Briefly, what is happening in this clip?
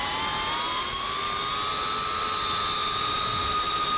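FPV drone's brushless motors and propellers whining, heard through the onboard camera.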